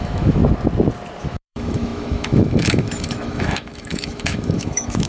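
A bunch of keys jangling, with metallic clicks as a key is worked into a doorknob lock.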